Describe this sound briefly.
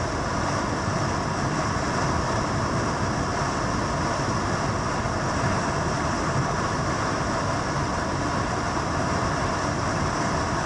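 Steady vehicle running noise: an even rumble and hiss that holds at one level with no changes.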